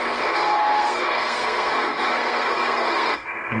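Shortwave band noise, a steady hiss of static, from an Icom IC-R8500 communications receiver's speaker as it is tuned across the 13 MHz band. A brief steady tone sounds about a second in. The static cuts off shortly before a man starts talking near the end.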